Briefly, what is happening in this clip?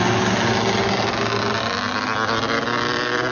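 270 micro sprint race cars running laps on a dirt oval, engines wound up high and rising and falling in pitch.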